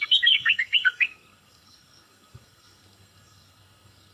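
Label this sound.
bulbul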